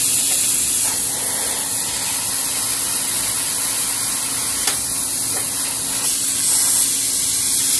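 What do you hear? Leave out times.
Compressed air hissing steadily out of an S45 blowback plasma torch on a Marquette M12150 plasma cutter.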